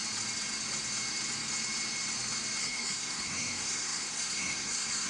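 Electric stand mixer running steadily at high speed, whipping eggs: an even motor hum with a steady high whine.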